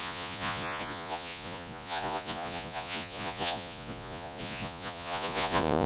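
Horses' hooves thudding and clattering irregularly as hunt horses land over a wooden coop jump and canter on. Near the end, wind rushing on the microphone grows louder.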